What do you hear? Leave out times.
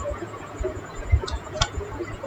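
A few faint, scattered clicks of computer keys during typing.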